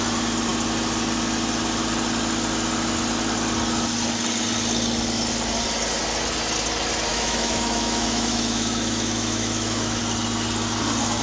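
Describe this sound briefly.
Kubota WG750 three-cylinder gas engine of a Prochem carpet-cleaning unit running at a steady speed, with an even, unchanging hum.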